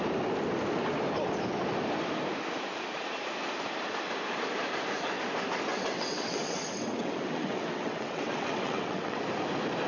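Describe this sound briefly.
Freight cars rolling past close by: a steady rumble with wheels clacking over rail joints and squealing on the curved track.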